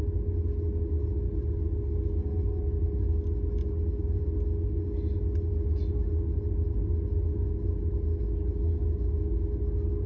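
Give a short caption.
Boeing 737 cabin noise while taxiing: the engines running at low taxi power give a steady, deep rumble with a constant hum over it.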